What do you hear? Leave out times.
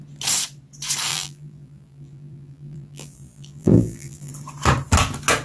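Irregular scraping, clicks and taps of a metal pick and small hand tools working on a buried, badly corroded 1930 Coca-Cola pencil sharpener, with crinkling of gloved hands and newspaper.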